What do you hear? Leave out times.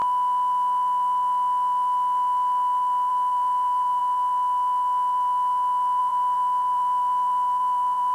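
Steady line-up test tone, a single pure beep recorded with colour bars at the head of a videotape.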